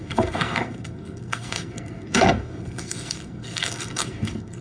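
Large kitchen knife cutting through a whole onion and knocking on a wooden cutting board, one sharp knock a little before halfway being the loudest. Between the knocks, the dry papery onion skin crackles and tears as it is peeled off by hand.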